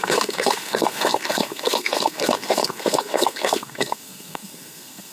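German shorthaired pointer lapping water from a plastic bag, a quick run of wet laps several a second that stops abruptly near the end.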